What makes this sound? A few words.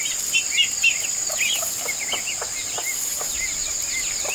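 goose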